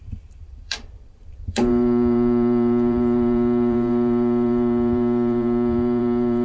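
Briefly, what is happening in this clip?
A click.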